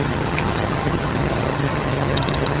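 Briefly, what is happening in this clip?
New Flyer XDE60 Xcelsior articulated hybrid bus, with a Cummins ISL9 diesel and BAE Series-E hybrid drive, pulling away and passing by over steady street traffic.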